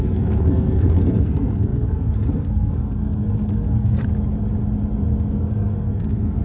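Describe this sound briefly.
Cummins ISX12 diesel engine of an MCI D4505 coach running under way, heard from inside the passenger cabin as a steady low rumble with road noise.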